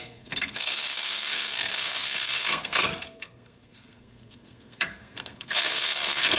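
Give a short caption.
Pneumatic air ratchet running in three bursts.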